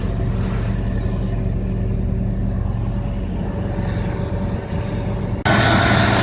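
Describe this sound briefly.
Heavy farm machinery running steadily with a low engine hum.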